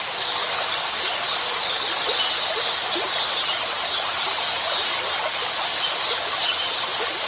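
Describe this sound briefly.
Shallow stream running over a pebble bed: a steady rush of water dense with small, bright splashes.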